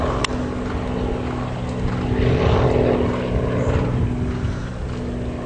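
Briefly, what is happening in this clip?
A motor running with a steady low hum that holds one pitch throughout.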